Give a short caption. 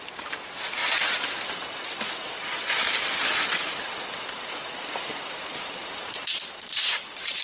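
Dry sticks and twigs being handled, snapped and pushed into the firebox of a clay kiln.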